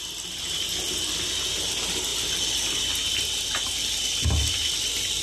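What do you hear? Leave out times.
Water running steadily into a bathtub, an even hiss.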